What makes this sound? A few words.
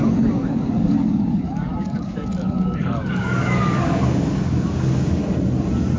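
roller coaster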